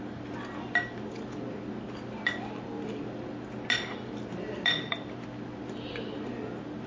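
Metal spoon clinking against a glass soup bowl while scooping: about five short, ringing clinks a second or so apart, the loudest two past the middle, the last a light tap right after the fourth.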